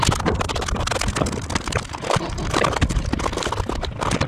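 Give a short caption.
Trowels scraping and knocking as cement adhesive is spread over foam insulation boards and scooped from a plastic bucket: a run of irregular scrapes and taps.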